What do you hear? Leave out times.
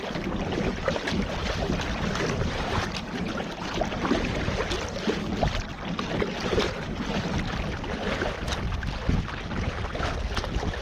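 Choppy sea water slapping and splashing against the bow of a sea kayak under way, with wind buffeting the microphone in a low, gusting rumble.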